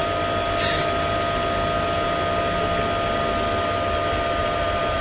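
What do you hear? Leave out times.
Room tone from a desk microphone.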